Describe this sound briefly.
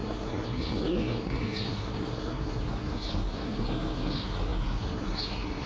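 Steady low outdoor rumble, with a small bird chirping.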